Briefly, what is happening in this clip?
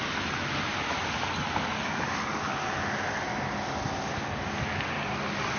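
Steady motor traffic noise, a continuous wash of passing vehicles with slow rises and falls as they go by.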